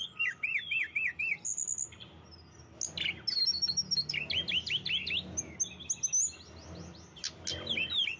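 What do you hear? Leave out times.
Hill blue flycatcher (tledekan gunung) singing: long runs of varied, rapid warbling phrases and high trills, broken by short pauses.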